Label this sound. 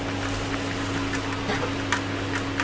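screwdriver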